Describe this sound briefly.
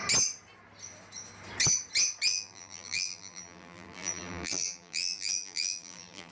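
Fischer's lovebirds calling: shrill, sharp chirps in quick runs.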